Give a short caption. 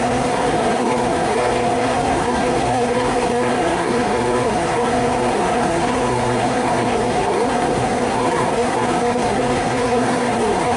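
Steady machine hum with several constant tones, unchanging in pitch and level.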